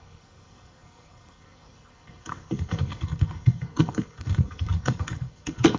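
Computer keyboard typing: a quick run of keystrokes starting about two seconds in, ending with one louder key stroke near the end.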